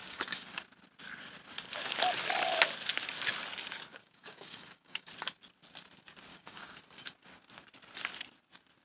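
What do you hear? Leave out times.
Leaves and branches rustling and brushing as someone pushes through dense brush on foot, in uneven bursts with short pauses.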